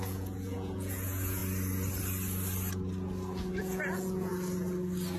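An engine running steadily, a low even drone that grows slightly stronger about a second in.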